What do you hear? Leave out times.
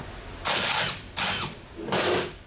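Cordless impact driver fired in four short bursts, hammering at the bolt on the bottom of a dirt bike fork to break loose the base valve.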